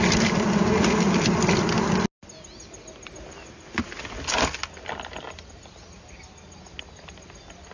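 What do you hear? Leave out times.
A dense cluster of honeybees buzzing steadily while their comb is broken out and bagged, over the crackle and rustle of a plastic bag being handled.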